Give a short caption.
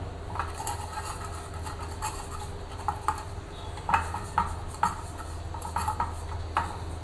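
A muffin tray being handled on a countertop: a string of light clinks and knocks as it is shifted and oil is wiped into its cups, over a steady low hum.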